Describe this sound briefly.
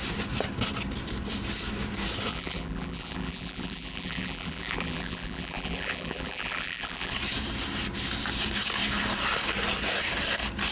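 Fingernails scratching and tracing over the paper wrapper of a bar of soap: a continuous, uneven scraping hiss with brief pauses.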